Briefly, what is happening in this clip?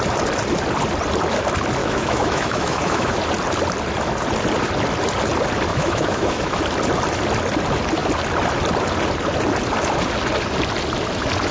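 Stream water pouring over rocks into a pool in a small cascade: a steady rush of water.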